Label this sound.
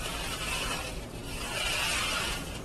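stylus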